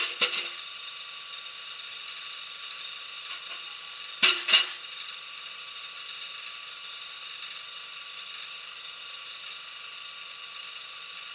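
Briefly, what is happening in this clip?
An engine running steadily at idle.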